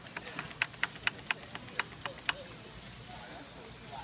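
Sharp metal clicks from a store's bulk coffee grinder as its levers are handled, about four a second for roughly two and a half seconds, then stopping, over a steady low hum.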